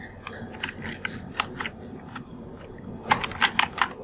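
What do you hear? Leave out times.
Computer keyboard and mouse clicks, scattered and light.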